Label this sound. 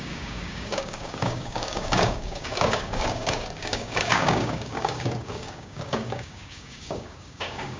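kitchen clatter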